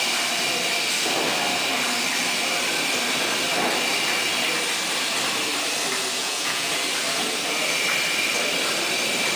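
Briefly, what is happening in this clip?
Bottling line machinery running: a bottle conveyor and rotary labelling machine make a steady mechanical clatter with a constant high-pitched whine.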